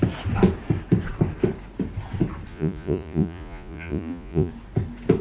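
Dogs panting hard in quick, rhythmic breaths, about four a second, while wrestling in play, with a brief whine about two-thirds of the way through.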